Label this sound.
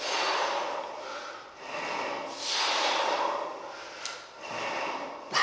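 breathing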